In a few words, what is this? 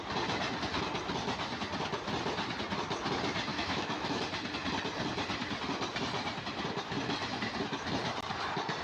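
train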